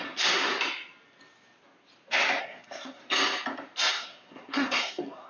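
Rabaconda tire changer's bar levering a stiff motorcycle tire's bottom bead off a spoked rim: a series of short scraping and creaking noises, with a pause about a second in.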